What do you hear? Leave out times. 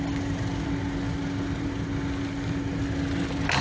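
Steady low hum with a rumble from the Magnorail drive running beneath the model road, which pulls the model car along.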